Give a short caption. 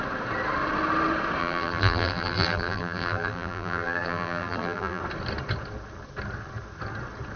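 Radio-controlled model car's drive motor heard close up from the car itself, its pitch rising and falling with speed.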